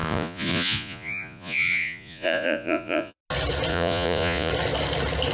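A few sharp knocks, then five short high-pitched cries in quick succession about two seconds in. From about three seconds in, water runs steadily from a bathtub tap.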